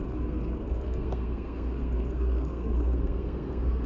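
Steady low rumble of city road traffic, with faint ticks from a spinning reel being cranked.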